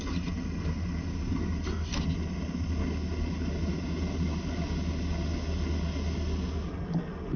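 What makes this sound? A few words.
camp stove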